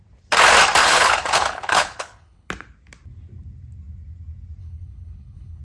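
Small clear plastic containers clattering against one another in a dense rattle of hard knocks lasting about two seconds, then two separate clicks. A low steady rumble follows.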